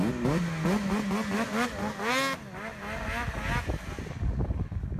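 Ski-Doo Summit 850 snowmobile's two-stroke twin-cylinder engine revving up and down hard as the sled pulls away, its pitch climbing highest a little past two seconds in. The engine fades out at about four seconds in, leaving wind on the microphone.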